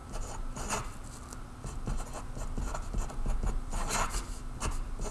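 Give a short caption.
Pen writing on paper: a run of short strokes as letters are written, circled and joined by connecting lines.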